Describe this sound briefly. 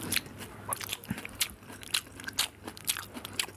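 Close-miked mouth sounds of a man eating Maggi instant noodles by hand, chewing with many wet smacks and clicks.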